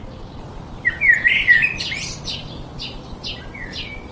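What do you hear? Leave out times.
Songbirds singing.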